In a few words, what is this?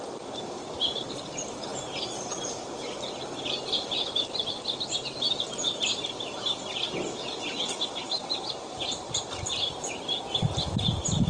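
songbird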